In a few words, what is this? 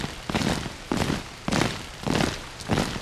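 thuds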